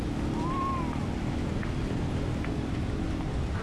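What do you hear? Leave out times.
Outdoor ambience of a steady low rumble.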